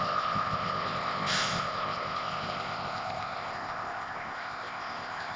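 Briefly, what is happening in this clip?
Heavy earth-moving machinery, a loaded dump truck and a crawler bulldozer, running steadily.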